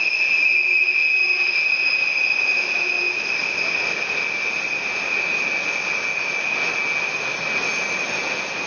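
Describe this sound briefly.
Freight train of tank cars rolling through a sharp curve, its steel wheel flanges squealing against the rail in one steady, high-pitched squeal over the rolling rumble of the cars.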